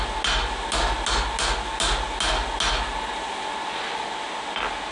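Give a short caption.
Blacksmith's hand hammer striking a red-hot steel bar on the anvil. A few separate blows come first.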